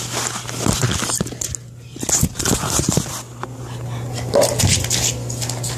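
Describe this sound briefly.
Handling noise from a camera being moved and set down on the floor: scattered knocks and rubbing against the microphone, over a low steady hum.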